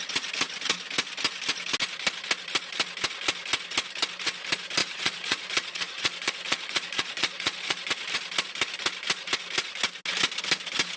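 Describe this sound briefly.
Motor-driven mechanical power hammer forging a red-hot leaf-spring blank.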